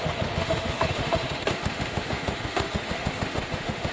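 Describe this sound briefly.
Small vintage single-cylinder stationary engines running with a steady, rhythmic chugging beat, the sound switching from one engine to another a few times; the first drives a water pump by belt.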